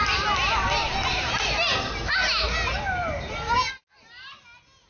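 Children shouting and playing, many high voices calling over one another, with adult chatter mixed in. The sound cuts off abruptly about three and a half seconds in.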